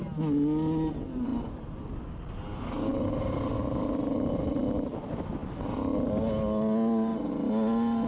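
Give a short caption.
1996 Honda CR125 two-stroke motocross engine running under load, its pitch climbing and dropping again and again as the throttle is worked and gears are changed.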